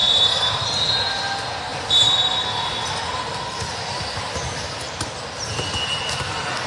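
Volleyballs bouncing on the court floor and being struck, with a few short high sneaker squeaks, over a steady murmur of voices in a large hall.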